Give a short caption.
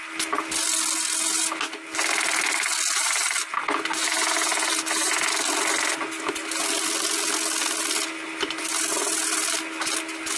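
Steel head of a blacksmith's hammer-chisel rubbed back and forth by hand on abrasive paper.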